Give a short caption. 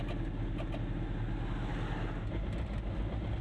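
Goggomobil's small air-cooled two-stroke twin engine running steadily while driving, heard from inside the car's cabin.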